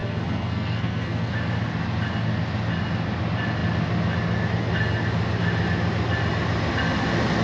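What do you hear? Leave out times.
Freight train rolling past: a steady rumble of wheels on rail under a low diesel engine hum, with a faint high wheel squeal.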